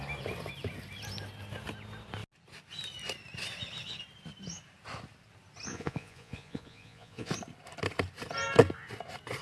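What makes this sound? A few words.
cardboard box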